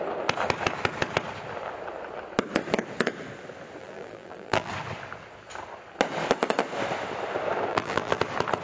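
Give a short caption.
A 42-shot consumer fireworks cake (Shiny Star Sky Painter) firing volley after volley. Shots launch and break into dense crackling pops, in repeated waves with brief lulls between them.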